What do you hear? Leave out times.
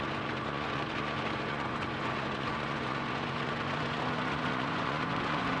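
Freshly rebuilt BSA A65 Thunderbolt 650 cc parallel-twin engine pulling the bike along, its note rising slowly.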